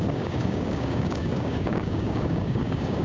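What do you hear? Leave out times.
Wind buffeting the microphone of a camera moving along a road: a loud, steady rumbling rush.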